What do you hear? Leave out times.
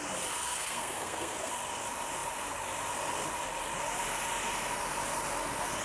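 JPT 1800-watt electric pressure washer running with a steady whine while its high-pressure water jet hisses against a car's body panels and wheels.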